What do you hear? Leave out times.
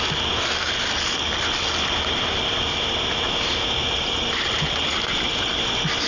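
Steady high-pitched chorus of night insects, with scattered soft clicks and rustles of people eating.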